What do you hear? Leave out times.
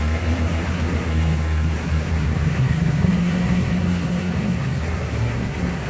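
Off-road 4x4's engine running hard under load, its pitch rising and falling with the throttle.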